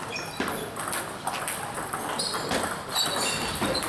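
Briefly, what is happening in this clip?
Table tennis balls clicking off bats and tables in quick, irregular knocks: a rally mixed with the play at neighbouring tables.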